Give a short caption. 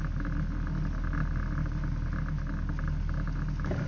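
Boat engine running steadily.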